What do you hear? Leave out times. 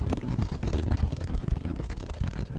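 Wind buffeting hard on the microphone of a camera mounted on a moving motorcycle, over the steady running of the motorcycle's engine.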